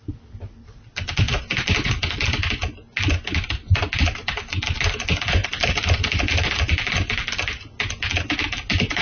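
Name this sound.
keyboard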